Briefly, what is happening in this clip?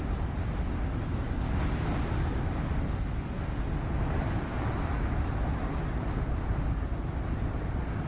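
Motorboat under way: a steady engine drone with a heavy low rumble, under the rush of water and wind buffeting the microphone. The rushing swells now and then.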